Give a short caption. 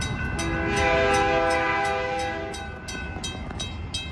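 Diesel locomotive horn, a multi-tone chime, sounding the grade-crossing signal: long, long, short, long. Railroad-crossing signal bells ring steadily throughout, over the low rumble of the approaching locomotives.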